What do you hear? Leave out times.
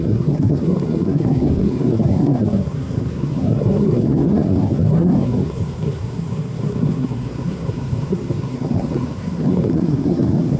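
Bajaj Pulsar NS200 single-cylinder motorcycle running at road speed, heard from the bike itself, with heavy wind rumble on the microphone.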